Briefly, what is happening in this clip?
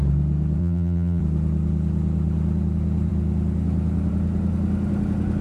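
Old vehicle's engine running while driving, heard from inside the cab. Its note drops and rises several times as the road speed and gears change.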